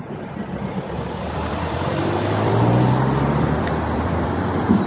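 A vehicle engine running and pulling away, its note rising slightly and growing louder through the first half, over a steady outdoor rumble. A single short knock about four and a half seconds in.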